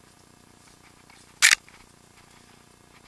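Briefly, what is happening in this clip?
Sharp knocks and rattles from a mountain bike jolting over a rough forest trail, about seven of them at irregular intervals, a few in quick pairs, with near quiet between.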